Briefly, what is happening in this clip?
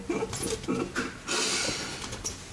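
A cat's front paws tapping and scraping against a painted wall as it reaches up at it: scattered soft taps.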